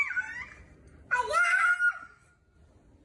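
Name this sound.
child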